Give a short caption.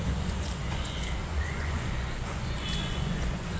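Fingers mixing rice with dal and curry on a plate: soft wet squishing with scattered small clicks, over a steady low hum.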